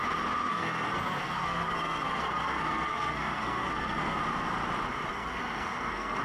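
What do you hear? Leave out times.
Kart engine running at racing speed, with no let-up. Its pitch climbs in long rising glides several times, and its level swells and dips as it accelerates and eases off around the track.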